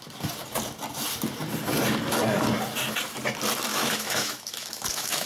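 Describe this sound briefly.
Cardboard box being opened and unpacked by hand: flaps and a cardboard insert scraping and rustling, with a few sharp knocks.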